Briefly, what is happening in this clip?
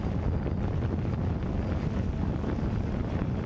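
Quadcopter's motors and propellers running loudly and steadily in flight, with wind rushing over the onboard microphone.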